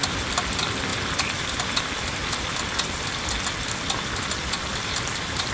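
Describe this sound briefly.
Marinated bulgogi beef sizzling quietly on an electric hot plate.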